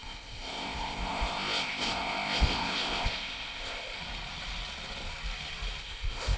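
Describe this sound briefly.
Honda CRF250 dirt bike's single-cylinder four-stroke engine through an HGS aftermarket exhaust, revving up and falling back again and again at low speed.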